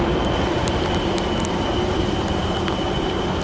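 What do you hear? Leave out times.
Steady rain at a railway platform, a continuous even hiss.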